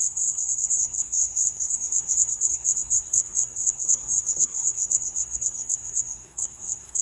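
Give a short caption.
Black redstart nestlings begging.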